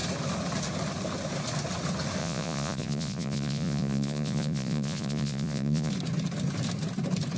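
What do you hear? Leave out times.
Heavy hailstorm: a loud, steady roar of hail and wind.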